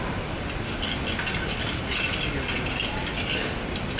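Light, irregular clinking and rattling of glassware and bar tools as a cocktail is made behind a bar, with one sharper clink about three seconds in.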